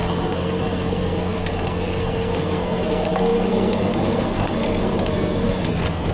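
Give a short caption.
Toyota Land Cruiser HDJ100's 4.2-litre straight-six turbodiesel running steadily under way, heard inside the cab while the truck drives a snowy track on snow chains.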